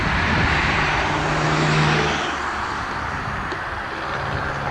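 A distant engine droning steadily under a rushing hiss, with the hiss easing off about halfway through, over a low rumble.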